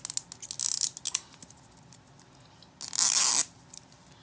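Packaging of an LOL Surprise Mini Sweets doll being opened by hand: a run of crinkles and clicks in the first second or so, then one short, loud tearing rip about three seconds in.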